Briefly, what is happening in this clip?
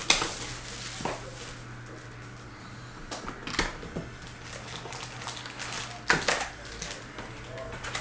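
Hands opening a cardboard hobby box of Panini Chronicles Draft Picks football cards and pulling out the foil packs: scattered taps, scrapes and crinkles, over a low steady hum.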